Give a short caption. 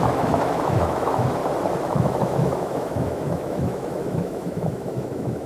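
A low, rumbling wash of noise with an uneven soft throb underneath, like wind or distant surf, fading steadily away as the soundtrack ends.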